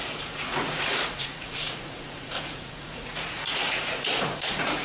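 Rubber examination glove being pulled onto a hand: faint rustling, then a quick run of short snaps and clicks in the second half.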